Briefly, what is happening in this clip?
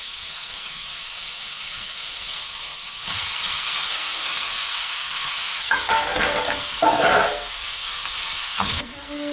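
Food sizzling as it fries in a pan and is stirred.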